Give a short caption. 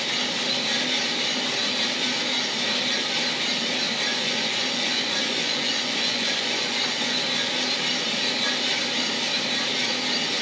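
1 kg Mill City drum coffee roaster running steadily: an even rush of air over a steady motor hum, with a few faint ticks scattered through.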